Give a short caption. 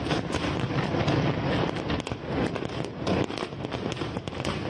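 Fireworks display: a continuous barrage of aerial shells bursting, dense sharp bangs and crackling over a low rumble, with no break.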